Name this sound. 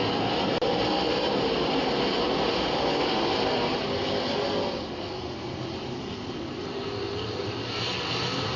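race car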